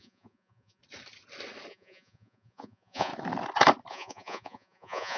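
A cardboard trading-card box and its wrapping being handled and opened: short bursts of scraping and crinkling, the loudest about three and a half seconds in.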